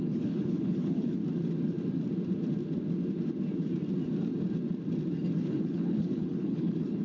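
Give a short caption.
Steady low rumble of a Boeing 737-700's CFM56-7B jet engines and airframe heard inside the passenger cabin while the airliner taxis onto the runway, with no change in engine power.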